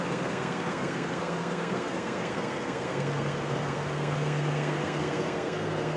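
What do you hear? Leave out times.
Steady vehicle noise: idling engines and street traffic, with a low hum that comes and goes.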